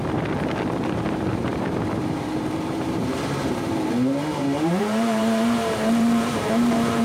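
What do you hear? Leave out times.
Mini jet boat's engine running hard and revving up and down.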